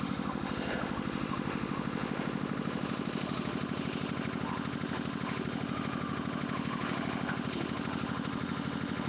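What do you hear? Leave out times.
A small engine running steadily with an even, unchanging drone. Faint voices can be heard in the background.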